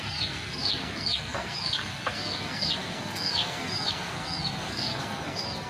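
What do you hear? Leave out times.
Chick peeping.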